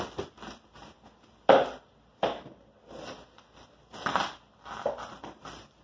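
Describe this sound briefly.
Clear plastic wrap crinkling and crackling as it is pulled and pressed around a birdhouse, in irregular bursts with sharp snaps in between.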